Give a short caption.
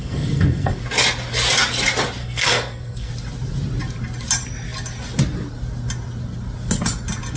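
Yorkie Biewer puppy growling in rough spells, with many sharp metal clicks from grooming scissors snipping close to its face.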